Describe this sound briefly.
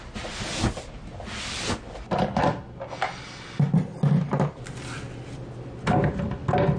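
Bedding being tidied by hand: a duvet and sheets rustling and flapping as they are shaken out and laid flat, pillows set down, and the sheet smoothed with the palms.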